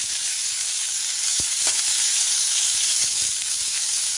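Raw mango slices and whole spices frying in mustard oil in a kadhai, a steady sizzle, with a few light knocks.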